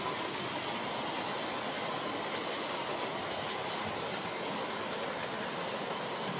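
Riding-scale live steam train cars rolling past on small-gauge track, a steady rumble and clatter of wheels on rail.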